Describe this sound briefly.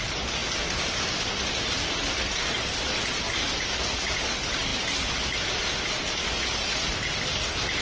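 Steady rain falling.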